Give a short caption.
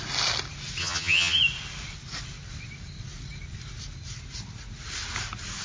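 Forest ambience.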